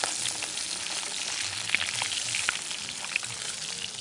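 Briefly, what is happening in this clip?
Rohu fish steaks sizzling and crackling in hot oil in a blackened iron karahi, with a few sharp clicks as a steel spatula turns the pieces.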